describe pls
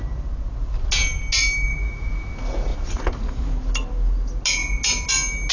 Sound effects > Objects / House appliances
Junkyard Foley and FX Percs (Metal, Clanks, Scrapes, Bangs, Scrap, and Machines) 132
Clang, Dump, dumping, Machine, Metal, Metallic, rubbish, scrape